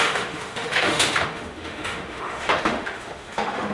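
Live Maryland blue crabs tipped out of a plastic bushel basket into a stainless steel steam pot, their shells scraping and clattering against the basket and the metal pot in several rushes, the loudest at the start.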